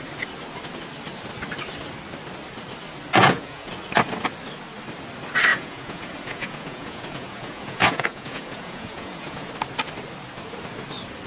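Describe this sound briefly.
Wooden frame strips knocking on a workbench as they are handled and set down.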